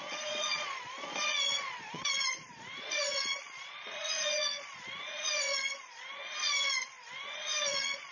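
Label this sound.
electric planer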